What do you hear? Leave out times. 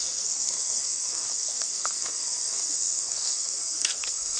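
Water splashing and swishing as hands rinse red cabbage and long beans in a shallow stream, in quick irregular splashes over a steady high hiss.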